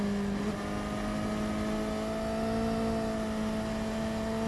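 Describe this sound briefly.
Suzuki GSR 750's inline-four engine heard through a Yoshimura R11 aftermarket exhaust while riding.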